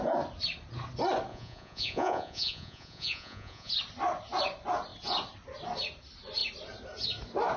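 Dogs barking in short, repeated barks, about two a second.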